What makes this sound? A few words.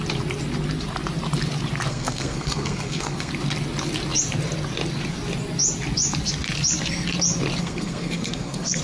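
animal call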